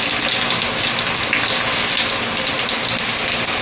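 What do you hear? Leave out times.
Chicken necks frying in hot oil in a pan: a steady sizzle with frequent sharp crackles and pops.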